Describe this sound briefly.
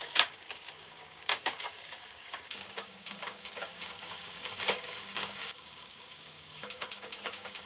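Clicks and taps of bicycle parts and hand tools being worked during a road bike build, coming in irregular clusters.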